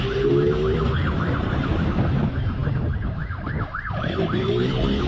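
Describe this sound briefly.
Police motorcycle siren sounding a fast, repeating warble over the rumble of the motorcycle's engine during a pursuit.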